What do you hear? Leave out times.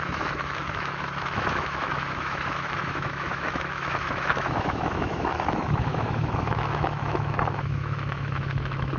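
Small motorcycle engine running steadily under way, with wind rushing over the microphone.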